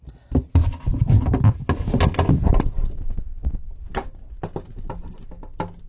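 Handling noise from a phone held close to its microphone: rubbing, knocks and scattered clicks, growing louder and denser about two and a half seconds in.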